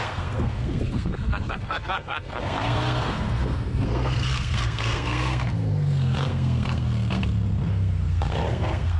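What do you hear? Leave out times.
Polaris Scrambler 1000 ATV engine through a new RJWC Krossflow dual exhaust.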